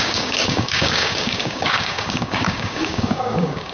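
Irregular knocks, scrapes and shuffling steps as wooden boards and debris are handled and walked over on a gritty floor. The sounds come thickest in the first half and thin out near the end.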